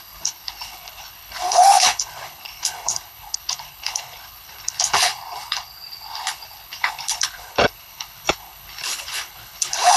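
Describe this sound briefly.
Scattered clicks and knocks of small parts, wires and tools being handled while wiring up an electric scooter's deck. A few longer pitched sounds come through.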